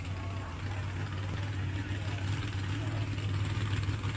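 Jet sprint boat's engine running with a steady low drone, getting slightly louder toward the end.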